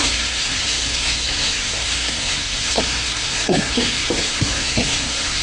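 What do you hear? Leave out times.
Stir-fry vegetables sizzling steadily in a small skillet while a spatula stirs them.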